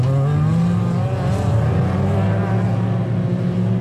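Engines of a pack of hatchback dirt-track race cars running hard at racing speed, one engine rising in pitch during the first second and then holding steady.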